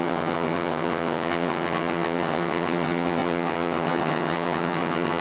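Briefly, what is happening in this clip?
MTR underground electric train running through the station without stopping, heard past the platform screen doors.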